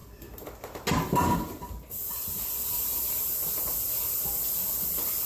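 A couple of knocks and clatters, the loudest about one and a half seconds in, then a steady spray hiss from an aerosol can that starts sharply, holds evenly for about five seconds and runs on to the end.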